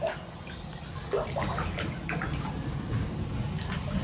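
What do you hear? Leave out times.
Water splashing as a hooked fish thrashes at the surface of the pool and is scooped into a landing net.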